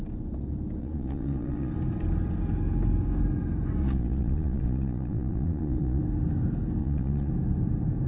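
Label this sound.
car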